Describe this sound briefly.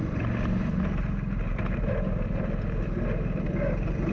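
Small engine of an off-road go-kart running loudly and steadily, its pitch gliding up and down a few times as the kart speeds up and slows.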